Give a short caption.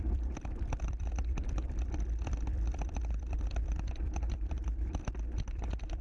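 Mountain bike riding audio picked up by an action camera mounted on the rider: wind buffeting the microphone as a low, steady rumble, with tyres crunching over gravel and dirt and the bike rattling.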